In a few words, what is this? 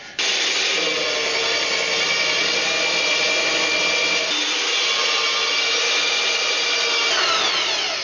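drill press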